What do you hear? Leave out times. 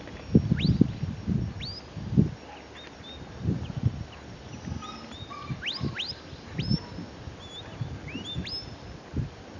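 Shepherd's whistle commands to a working sheepdog: a string of short, sharp rising whistles.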